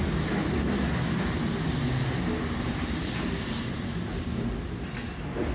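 JR 205-series electric commuter train running along the platform: a steady rumble of wheels and running gear on the rails, with a brighter high hiss from about one and a half to three and a half seconds in.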